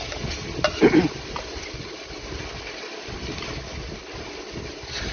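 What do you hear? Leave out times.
A metal spoon stirring and scraping through noodles on a ceramic plate, with irregular light clicks of the spoon against the plate over a steady background hiss.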